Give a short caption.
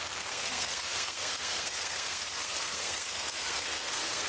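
Steady rain falling: a dense, even hiss of countless drops, with a low steady rumble underneath.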